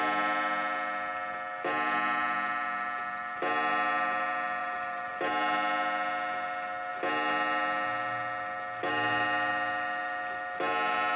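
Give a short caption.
Kassel 31-day wall clock striking twelve on its coil gong.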